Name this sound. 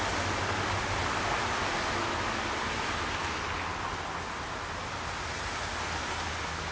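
traffic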